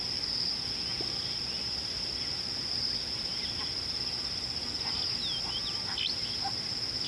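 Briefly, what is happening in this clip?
Steady high-pitched insect drone, crickets or cicadas buzzing without a break in the bush.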